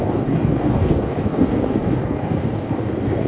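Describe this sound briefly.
A vehicle engine running steadily, with a constant low hum.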